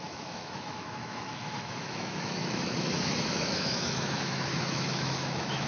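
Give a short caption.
Busy road traffic.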